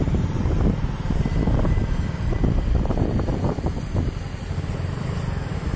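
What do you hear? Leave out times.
Steady engine and road rumble of a moving vehicle, heard from on board.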